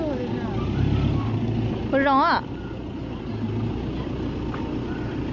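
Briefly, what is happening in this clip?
Pickup truck engine running at idle, a steady low drone with a couple of brief swells, under people talking nearby.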